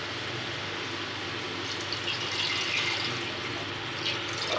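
Water poured in a stream into an aluminium pressure cooker of vegetable gravy, splashing steadily into the pot, a little louder about two to three seconds in.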